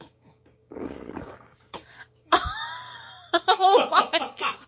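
A baby's fart, followed by a burst of laughter.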